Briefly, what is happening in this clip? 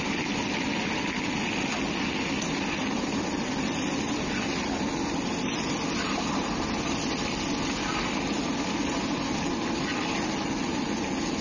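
Battered cauliflower florets deep-frying in hot oil in a large iron kadhai.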